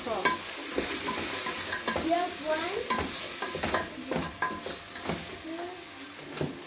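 A wooden spoon stirring meat and tomato stew in a large aluminium pot, knocking and scraping irregularly against the pot, over the steady sizzle of the stew frying.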